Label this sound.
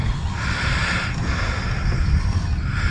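fishing reel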